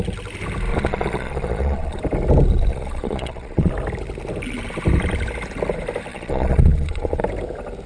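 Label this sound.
water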